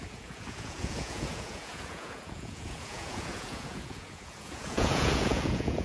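Wind-driven waves washing onto the pebble shore of a lake, with wind buffeting the microphone. Both get suddenly louder about four and a half seconds in.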